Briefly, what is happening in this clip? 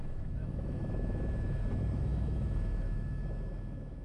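Airbus H125 helicopter heard from inside the cockpit on approach: steady rotor and turbine noise with a thin, steady high whine.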